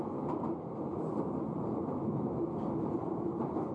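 London Underground Piccadilly line 1973 Stock train running at speed through a tube tunnel, heard from inside the carriage: a loud, steady rumble of wheels on rail with a steady hum and a few faint clicks.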